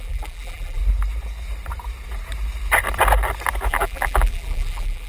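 Windsurf board planing over choppy water: a steady low rumble of wind and rushing water, with a cluster of sharp splashes and slaps from about two and a half to four and a half seconds in.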